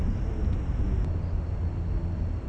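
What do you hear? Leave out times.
Night ambience picked up by a trail camera's microphone: a steady loud low rumble and hiss under a thin, high continuous trill.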